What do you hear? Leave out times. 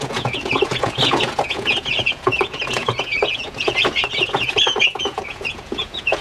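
A flock of young frizzle and Brahma chickens peeping continuously, many short high calls overlapping one another, with scattered small clicks among them.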